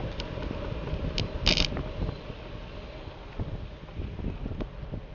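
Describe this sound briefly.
Wind buffeting the microphone of a camera riding on a road bicycle, over a steady low rumble of road noise, with a faint steady hum.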